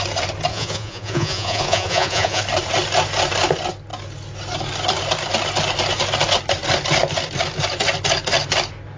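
Stainless wire whisk beating a runny egg-and-butter batter in a glass bowl: fast clinking strokes against the glass, with a brief pause about halfway and stopping shortly before the end.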